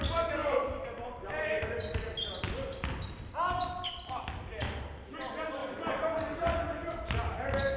Driepikkelstraat, Gent, Belgium - Bouncing Birds